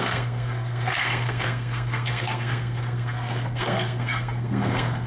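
Cardboard being handled and pressed into place: a few faint rustles and scrapes, over a steady low hum.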